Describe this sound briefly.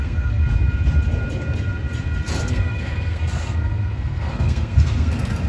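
Union Pacific double-stack intermodal freight train passing close by: a steady low rumble of container-laden well cars rolling over the rails, with a steady high-pitched tone over it.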